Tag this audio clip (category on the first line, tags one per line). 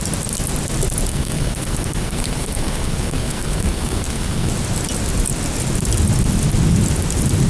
Soundscapes > Nature
crackle
burning